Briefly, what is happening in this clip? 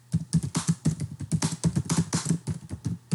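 Computer keyboard keys clicking as a short phrase is typed.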